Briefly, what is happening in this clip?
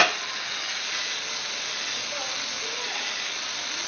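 LEGO Technic electric motor driving the gears and axles of a model truck's rear drivetrain: a steady mechanical whir and gear clatter.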